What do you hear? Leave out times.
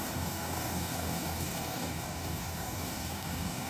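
Kubota DC-95 rice combine harvester running under load as it cuts and threshes: a steady, loud diesel engine drone with the whirring of the header and threshing machinery.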